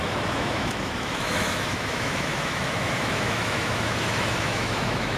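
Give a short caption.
Highway traffic on wet pavement: a steady hiss of tyres with the low drone of a Kenworth T700 tractor-trailer's diesel engine as it rolls past.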